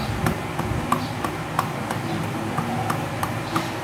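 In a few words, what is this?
hand patting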